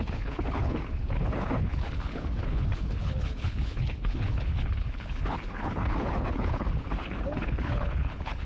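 Mountain bike descending a rough forest singletrack, heard from a helmet-mounted camera: a continuous low rumble of wind on the microphone and tyres on dirt, broken by frequent knocks and rattles from the trail.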